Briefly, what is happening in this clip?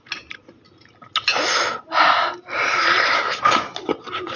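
A person eating grilled chicken by hand: chewing and mouth sounds, with scattered clinks of a spoon, plates and sauce bowls.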